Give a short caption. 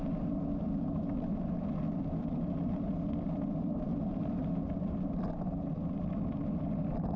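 Steady, loud drone of a vehicle travelling along a gravel dirt road, with a few faint clicks scattered through.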